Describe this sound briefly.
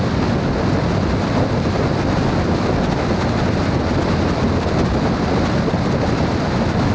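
Steady, loud wind rush buffeting the microphone, mixed with engine and road noise from a vehicle travelling at road speed.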